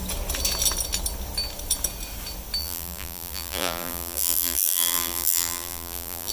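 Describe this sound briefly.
Amazon parrot chewing and snapping the wooden blocks of a hanging toy, with the toy's metal chain clinking and the pieces knocking together.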